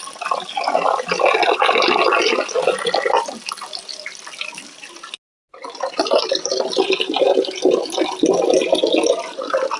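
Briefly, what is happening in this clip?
Water running from a tap and splashing, with a few sharp knocks.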